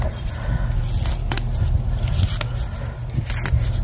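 Garlic mustard stems snapped and leaves torn by hand while picking the tender tops: several short sharp snaps with leaf rustling, over a steady low rumble.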